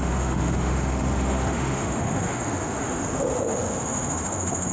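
Insects trilling steadily at a high pitch over a steady rushing background. A low hum stops about two seconds in.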